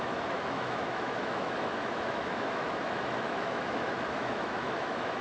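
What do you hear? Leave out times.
Steady rushing cockpit noise of an MD-80 airliner in descent: air streaming past the nose and windshield over the hum of the engines and cabin systems, even and unchanging.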